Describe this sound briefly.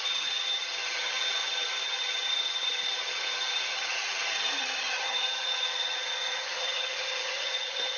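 Revlon One-Step Root Booster hot-air brush running steadily: a constant blowing noise with a high motor whine over it.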